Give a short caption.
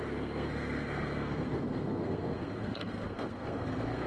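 ATV engine running steadily under way.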